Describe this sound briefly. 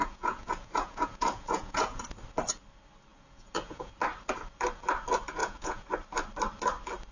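A screwdriver prying open the metal casing of a Land Rover airbag control module.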